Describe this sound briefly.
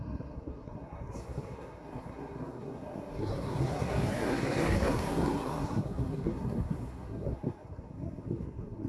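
Road traffic: a vehicle goes past.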